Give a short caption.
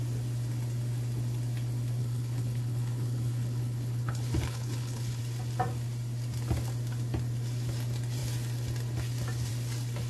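Chopped onions sizzling gently in oil as they sweat in a stainless steel sauté pan, stirred with a wooden spatula that scrapes across the pan bottom a few times. A steady low hum runs underneath.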